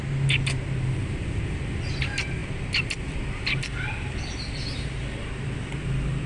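Birds chirping in scattered short, high notes, over a steady low hum.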